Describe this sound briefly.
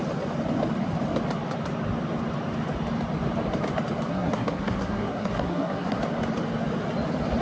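Ride-on miniature railway train running along its track: a steady rumble and hum of the wheels and drive, with scattered clicks from the rails.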